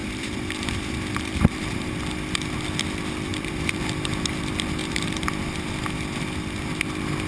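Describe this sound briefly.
Supermoto motorcycle engine running steadily at highway cruising speed, under a constant rush of wind and rain. Scattered sharp ticks of raindrops striking the camera.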